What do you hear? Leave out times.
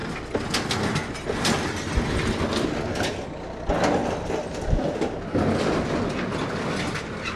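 Heavy demolition machinery working.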